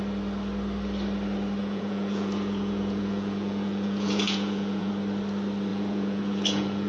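LG convection microwave oven running and heating, a steady electrical hum. A few short clicks come about halfway through and again near the end.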